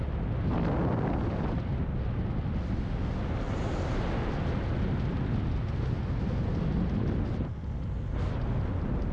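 Wind buffeting the microphone of a moving bicycle, mixed with the rumble of its tyres on a rough, gravel-strewn asphalt road. The noise is loud and steady, with a few brief surges.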